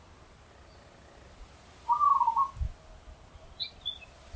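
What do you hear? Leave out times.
Zebra dove (perkutut) singing.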